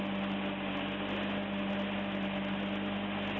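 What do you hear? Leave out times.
Heavy machinery engines running, in three separate clips. First a JCB tracked excavator's engine runs steadily.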